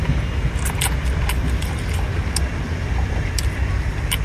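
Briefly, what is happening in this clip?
Chewing and mouth smacks as scallop meat is eaten, heard as scattered sharp clicks, over a steady low rumble.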